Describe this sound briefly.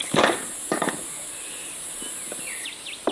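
Hatchet splitting firewood on a wooden chopping stump: a handful of sharp, loud chops of the blade into the wood, irregularly spaced, with lighter knocks of wood between. A steady high insect drone runs underneath.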